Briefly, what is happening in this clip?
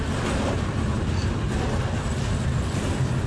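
Freight train of open-top PKP Cargo wagons rolling past at close range: a steady rumble of steel wheels on the rails, with irregular clicks and clatter from the wheels and couplings.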